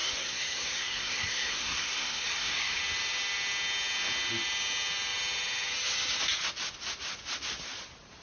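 Electric hair clippers running with a steady buzz. About six seconds in, a towel is rubbed briskly over a freshly clipped scalp in quick strokes, and both sounds stop near the end.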